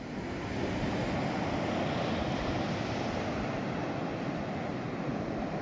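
Ocean surf washing onto the shore, a steady rush of noise, with wind on the microphone.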